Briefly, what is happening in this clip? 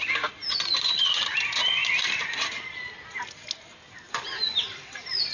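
Scattered clicks and knocks of snail shells and a steel plate on a wet stone slab as the snails are cleaned.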